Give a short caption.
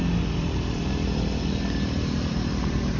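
A vehicle engine running at idle.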